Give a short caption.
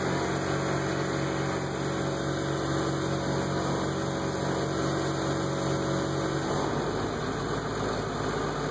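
Diesel engines of a tobacco harvester and a John Deere 7630 tractor running steadily side by side while the harvester's dump box is unloaded.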